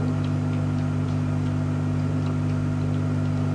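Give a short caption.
A steady mechanical hum made of several constant tones, with a few faint ticks.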